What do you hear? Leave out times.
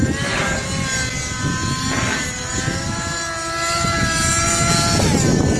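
TSA Infusion 600N nitro model helicopter in aerobatic flight: the glow engine and rotor whine rise and fall in pitch as the load changes through the manoeuvres.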